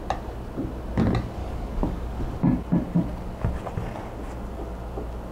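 Light, scattered clicks and taps from handling a small metal tool against a gessoed canvas and shifting the canvas on cardboard, with three quick knocks about two seconds in.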